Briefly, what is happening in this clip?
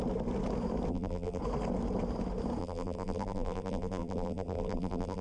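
Gravel bike descending a rough gravel road at speed: a loud, steady rumble of its 700x40C Maxxis Rambler tubeless tyres on gravel and the bike rattling, with wind buffeting the microphone.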